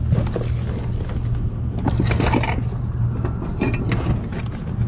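Hard objects clinking and knocking together as they are handled: a short clatter about two seconds in, then a few ringing clinks about four seconds in, over a low steady hum.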